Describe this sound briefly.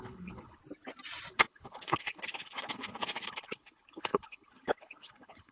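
Socket ratchet wrench clicking in a quick run as a 10 mm bolt on the front shock absorber's lower bracket is tightened. A sharp metal click comes just before the run, and a few single clicks and knocks follow.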